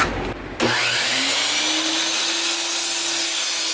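A knock, then about a second in an electric power tool's motor starts up with a whine that rises in pitch and then runs steadily, beginning to wind down near the end.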